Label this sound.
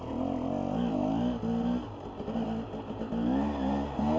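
dirt bike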